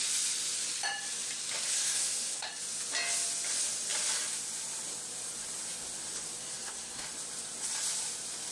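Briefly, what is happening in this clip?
New York strip steak sizzling in a hot pan.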